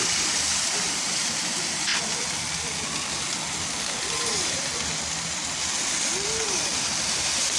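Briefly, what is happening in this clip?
Meat sizzling on a charcoal grill.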